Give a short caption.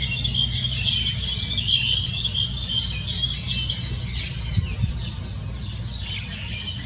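Many small birds chirping and twittering at once in a dense, continuous chorus, over a steady low hum.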